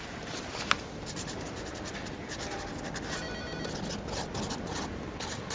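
Pen writing on paper on a desk: a run of quick scratchy strokes, with one sharp click about a second in.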